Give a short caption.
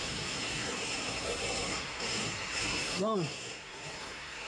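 Portable air compressor running steadily to supply a spray gun for priming steel grills.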